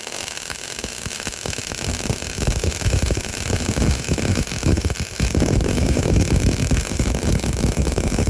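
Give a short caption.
MIG welding arc crackling steadily as a bead is run on a steel motorcycle frame mount.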